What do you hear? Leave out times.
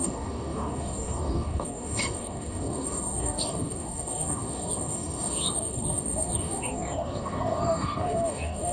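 Birds chirping and calling, with several runs of five or six low clucking notes, over a steady high-pitched hum.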